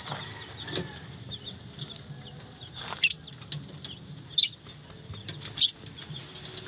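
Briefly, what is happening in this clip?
Chickens clucking.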